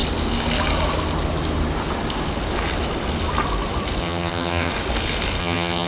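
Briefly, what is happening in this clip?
Steady outdoor background hiss with a low hum.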